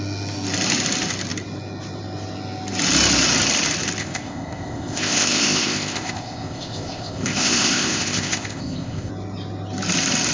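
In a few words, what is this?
sewing machine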